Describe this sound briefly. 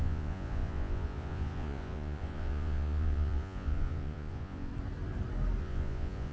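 Street traffic: a motor vehicle running nearby, heard as a low rumble that swells and eases.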